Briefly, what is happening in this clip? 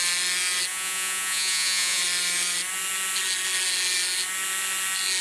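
Small electric rotary tool running steadily, its spinning bit worked against the metal parts of a petrol lighter.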